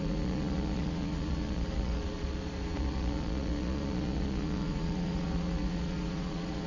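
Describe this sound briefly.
Steady electrical mains hum: a low, even buzz.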